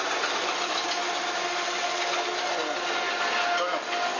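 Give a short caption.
Steady din of race car engines running on the circuit, with faint indistinct voices underneath.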